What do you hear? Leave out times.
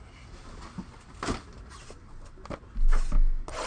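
Foil trading-card packs and cardboard hobby boxes being handled on a table. Irregular crinkling, rustling and tearing of the wrapping, with several dull thumps.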